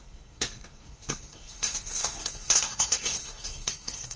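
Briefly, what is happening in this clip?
Plastic and metal parts of a floppy drive clicking and rattling as they are pried and worked apart by hand: a few scattered clicks.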